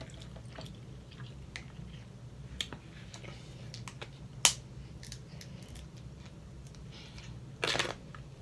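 Boiled snow crab legs being broken apart by hand: scattered small shell clicks and cracks, with a sharp snap a little under four and a half seconds in and a short crunch about seven and a half seconds in, over a faint steady hum.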